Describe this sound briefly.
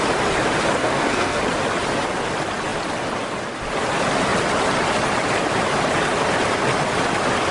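Steady rushing noise of heavy rain and wind while riding a scooter.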